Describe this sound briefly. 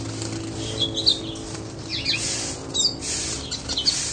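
Caged collarín (seedeater) singing: repeated quick runs of high chirping notes with short pauses between them, and scattered sharp clicks.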